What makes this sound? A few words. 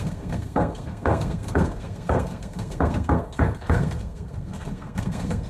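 knocking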